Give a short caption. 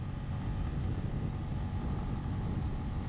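Motorcycle riding along at a steady speed: the engine runs evenly under a dense rush of noise.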